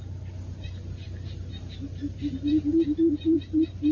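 Greater coucal (bìm bịp) calling: a run of about a dozen deep hoots that starts about halfway in, coming faster, rising slightly in pitch and growing louder.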